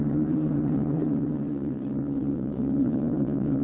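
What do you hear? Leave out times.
Car engine running steadily while driving, a low even hum under road and tyre noise.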